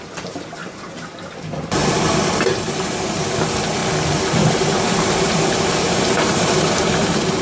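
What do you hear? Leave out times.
A run of kitchen sounds. First, knocks of a knife and hands on a plastic cutting board and a short loud rush of noise.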